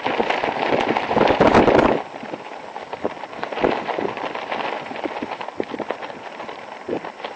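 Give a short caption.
Nylon jacket and trousers flapping and crackling in strong wind, with wind buffeting the microphone.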